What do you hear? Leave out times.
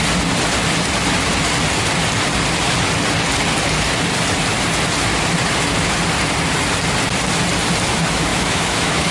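Heavy rain pouring down on an asphalt car park, a steady, unbroken hiss of drops splashing on the pavement.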